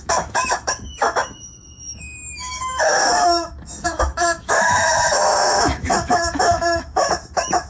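Squeaky rubber chicken dog toy squawking as it is squeezed: a run of short, high squeaks with two longer squawks, about two and a half and four and a half seconds in.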